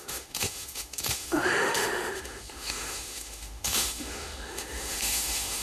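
Hand sickle cutting through thick, woody weed stems: three sharp cracks as the blade strikes, with a burst of rustling stalks and leaves about one and a half seconds in.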